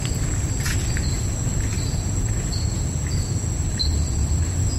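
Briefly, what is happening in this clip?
Rainforest insects: a steady high-pitched insect drone.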